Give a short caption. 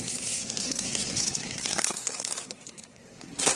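A flock of small birds in bare winter trees, chirping in short high calls over a steady low rumble.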